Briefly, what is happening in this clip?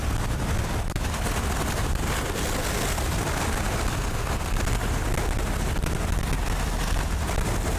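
Strong wind buffeting the microphone, a loud, gusty low rumble, over waves breaking and washing across the rocks.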